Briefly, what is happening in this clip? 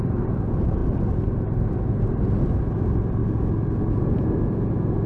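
Kawasaki VN800 Drifter's 805 cc V-twin engine running steadily while the motorcycle is ridden.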